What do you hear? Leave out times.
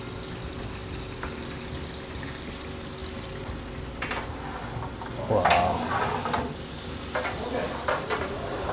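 Lamb pieces sizzling and spitting in their fat in a hot metal pan in a wood-fired oven.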